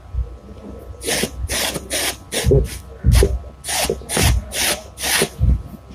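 Small metal cutter scraped across woven cloth in quick repeated strokes, about two to three a second, starting about a second in, shaving off loose yarn ends.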